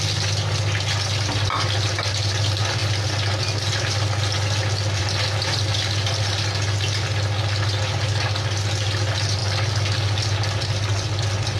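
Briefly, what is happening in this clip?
Breaded milk fingers deep-frying in a pan of hot oil: a steady sizzle with small crackles and pops, over a steady low hum.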